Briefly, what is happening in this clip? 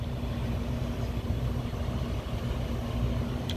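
A steady low engine drone, as of an idling vehicle, holding one constant tone throughout.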